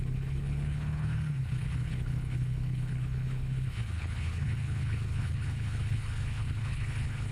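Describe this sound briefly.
Motorcycle engine running under way.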